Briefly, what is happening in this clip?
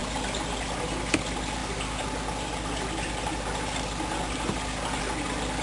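Steady hum with a water-like rushing noise, as of an aquarium pump or filter running.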